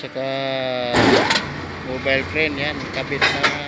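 A voice singing long "ah" notes over the steady hum of a construction hoist elevator in motion, with a loud burst of noise about a second in.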